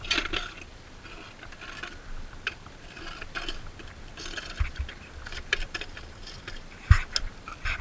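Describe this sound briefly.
A metal dirt-bike stand being handled and set under the bike on gravel: scattered clinks, scrapes and scuffs, with a few dull thumps.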